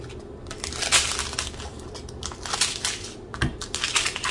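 Thin plastic bags of diamond-painting drills crinkling in irregular bursts as a strip of bags is handled and cut apart with scissors.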